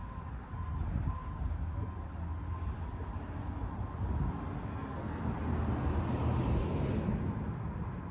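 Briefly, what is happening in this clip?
Fire engine siren.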